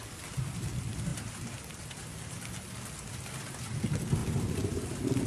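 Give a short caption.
Hail and rain pelting asphalt pavement: a dense, steady hiss of countless small impacts. Low rumbles swell and fade a few times.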